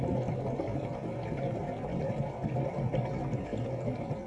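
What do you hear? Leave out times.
Muffled churning and bubbling water, heard through a camera held underwater.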